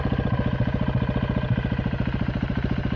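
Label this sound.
ATV engine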